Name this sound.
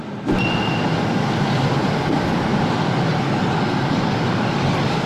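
vehicle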